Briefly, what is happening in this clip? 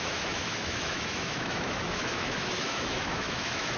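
Steady, loud wind noise rushing over the microphone of a camera on a motorcycle riding at speed, drowning out the engine.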